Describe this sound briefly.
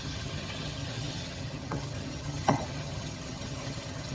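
Sugar syrup boiling in a nonstick pan, a steady bubbling hiss.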